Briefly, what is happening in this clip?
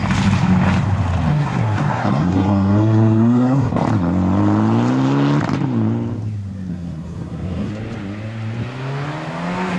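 Rally car engines revving hard, the pitch climbing and dropping again with each gear change as the cars accelerate and brake past, in several passes cut together.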